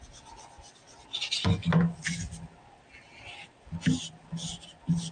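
Paintbrush rubbing on an ink pad and scrubbing across paper: soft, scratchy strokes in short scattered bursts, with a few light handling knocks.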